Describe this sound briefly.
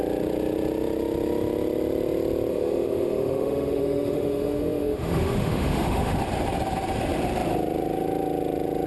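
Go-kart engine heard from on board at full throttle.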